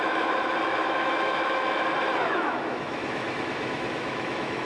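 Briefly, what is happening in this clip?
Toolmex TUR-630A engine lathe spindle and headstock gearing running at 280 RPM with a steady whine.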